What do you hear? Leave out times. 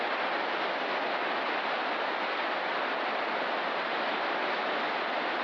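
Ocean surf washing around coastal rocks: a steady rushing wash that swells and eases slowly.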